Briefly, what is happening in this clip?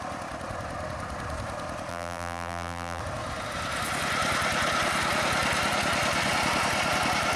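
Single-cylinder diesel engine of a two-wheel hand tractor running steadily with a knocking beat while tilling a rice paddy.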